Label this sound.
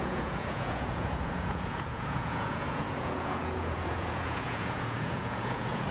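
car traffic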